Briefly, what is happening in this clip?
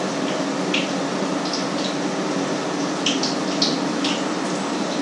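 Food frying in a pan on an electric stove: a steady sizzle broken by irregular crackles and pops, over a steady low hum.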